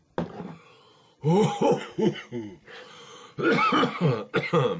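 A man's coughing fit: a first cough about half a second in, then two longer, hacking bouts of coughs.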